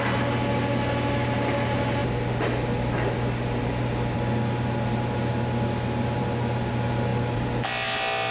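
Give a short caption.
TIG welding arc on aluminum buzzing harshly in three stretches.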